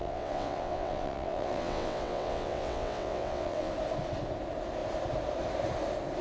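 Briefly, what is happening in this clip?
SEPTA Market-Frankford Line M-4 subway car running at speed, heard from inside the passenger car: a steady rumble of wheels on rail with a constant mid-pitched drone.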